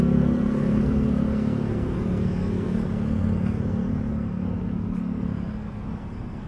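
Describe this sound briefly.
Street traffic.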